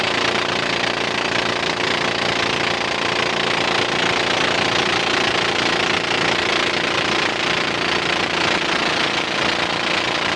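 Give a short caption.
Small inboard engine of a motorized bangka running steadily under way, driving its propeller shaft, with water rushing past the hull.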